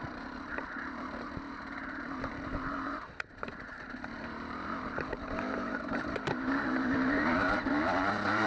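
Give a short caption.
Two-stroke enduro motorcycle engine revving up and down under load on a steep, rocky climb, with sharp knocks from the bike hitting rocks here and there.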